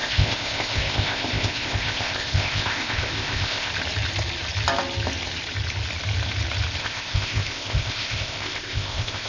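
Field rat pieces frying in hot oil in a metal wok, a steady sizzle with fine crackling pops as they are fried to crispness.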